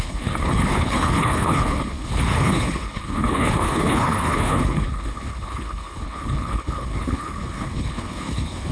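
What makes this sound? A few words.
skiing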